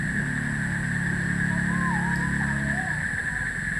Frogs chirping, motorcycle, Next to the lotus pond, Dogs barking
Zoom H2n MS+XY